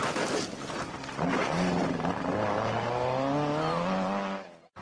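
Rally car passing close with a burst of engine and tyre noise, then its engine pulling hard as it drives away, the pitch rising steadily in one long climb. The sound cuts off abruptly about four and a half seconds in, and another car's engine starts right after.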